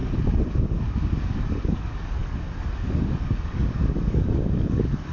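Diesel engine of a mobile crane running steadily, a low rumble, while a steel girder hangs on the hook.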